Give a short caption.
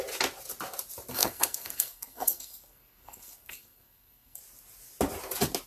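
Intermittent rustling, sliding and tapping of paper cards and a kraft-paper-wrapped cardboard box being handled.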